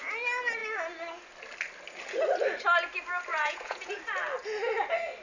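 A young child's high-pitched, wordless squeals and whines in three bouts, stopping shortly before the end.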